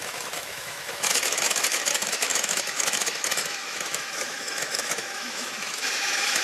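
Electric hand mixer running, its beaters whisking eggs and sugar in a glass bowl, working the mix up to a pale, foamy ribbon stage. The whirr steps up in level about one and a half seconds in and grows louder again near the end.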